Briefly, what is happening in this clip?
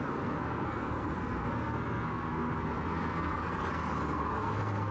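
Steady road traffic noise.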